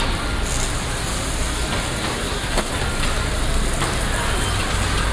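Roti frying in oil on a hot flat griddle, a steady crackling sizzle, over a low steady rumble.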